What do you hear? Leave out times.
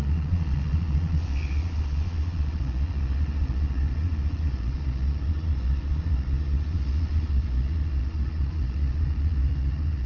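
CSX GE diesel locomotive working as the distributed power unit on a departing freight train, its engine running with a steady low rumble that slowly fades as it pulls away.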